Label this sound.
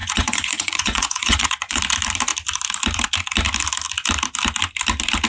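mechanical keyboard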